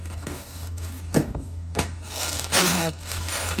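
Packing paper rustling and crinkling as gloved hands dig through a cardboard box, with two sharp knocks, about a second and a half and two seconds in.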